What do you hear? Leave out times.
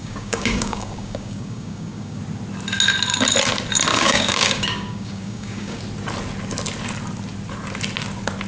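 Silicone spatula folding thick fruit cake batter in a glass bowl: wet squishing and scraping strokes.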